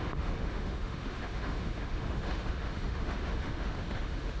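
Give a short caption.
Mountain bike moving along a dirt trail: a steady rushing noise of wind on the microphone and tyres rolling.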